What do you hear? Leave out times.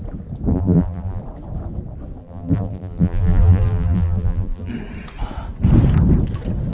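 Wind buffeting the microphone in gusts, over irregular knocks, bumps and handling noises on a small boat's deck.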